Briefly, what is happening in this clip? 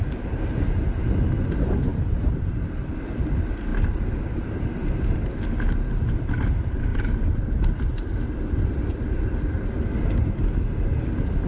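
Riding sound from a camera on a moving bicycle.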